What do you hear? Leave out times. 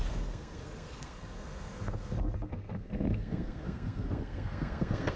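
Longboard wheels rolling over parking-lot asphalt.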